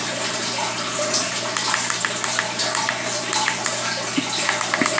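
Light clicks and taps from handling a rubber-clad Bluetooth speaker and phone, several a second in short bursts from about two seconds in, over a steady low room hum.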